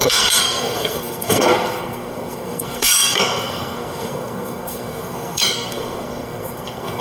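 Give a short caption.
Steel snow-plow frame parts, bolts and nuts clinking and knocking together as they are handled and fitted by hand: scattered sharp metallic clinks and knocks at uneven intervals.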